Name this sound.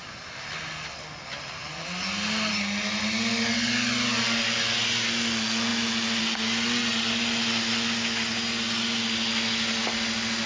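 RC multirotor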